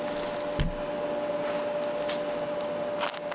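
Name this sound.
knife cutting fish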